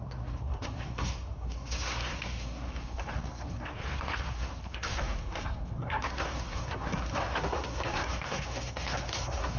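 A sheet of clear paint protection film crinkling and rustling as it is unrolled and handled, in dense crackly patches with a short pause about five and a half seconds in.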